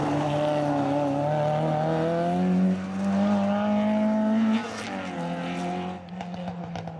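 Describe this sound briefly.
Rally car engine at high revs through a bend.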